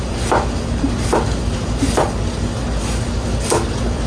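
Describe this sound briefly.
Knife chopping ginger.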